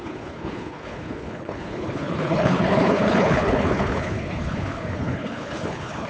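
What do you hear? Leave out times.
Volvo FH460 tractor unit's six-cylinder diesel driving round, its engine note rising and falling and swelling as the truck comes close.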